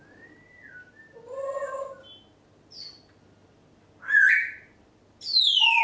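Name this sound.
parrot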